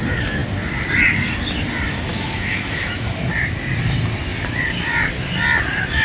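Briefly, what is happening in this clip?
Crows cawing repeatedly in short calls, over a steady low background rumble.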